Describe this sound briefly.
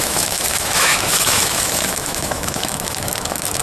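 Small kindling fire crackling as it catches in curled wood shavings.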